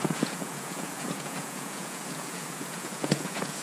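Soft thumps of play on an artificial-turf football pitch: a quick run of them at the start and one more about three seconds in, over a faint steady outdoor hiss. A man says a word at the very end.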